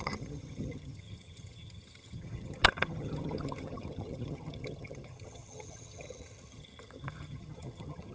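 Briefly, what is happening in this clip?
Underwater sound of a diver breathing.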